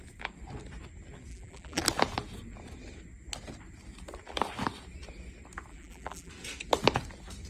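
Hands squeezing and crumbling a dry, chalky mass of cornstarch and gym chalk, giving crisp crunches in three short clusters with softer crumbles between.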